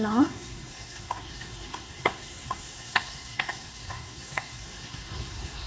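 Shredded Brussels sprouts frying in a cast-iron skillet with a soft, steady sizzle, stirred with a wooden spatula that gives scattered light clicks and scrapes against the pan.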